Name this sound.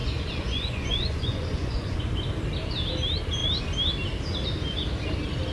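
birds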